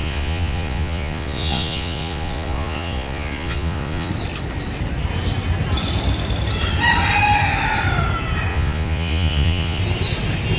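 A rooster crowing once, a long drawn-out call about six and a half seconds in, with small birds chirping now and then over a steady low background rumble.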